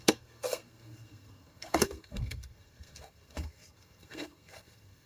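Packaging being handled during an unboxing: a cardboard box and its contents rustle, with scattered light knocks and clicks, the loudest about one and a half seconds in.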